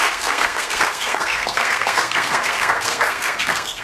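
Audience applauding, steady clapping that fades out near the end.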